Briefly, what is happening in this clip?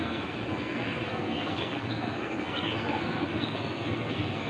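Steady outdoor background hum with faint short high chirps scattered through it.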